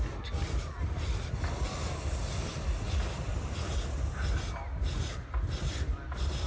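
Hot air balloon's propane burner firing, a steady rushing roar with a heavy low rumble.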